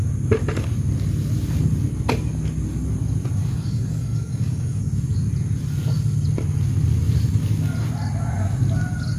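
Rooster crowing faintly over a steady low rumble, with a few sharp knocks.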